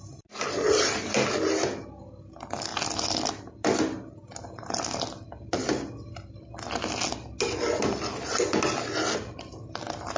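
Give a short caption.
A metal ladle stirring and scooping boiling milk tea in a stainless steel saucepan.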